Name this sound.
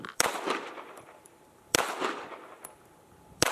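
pistol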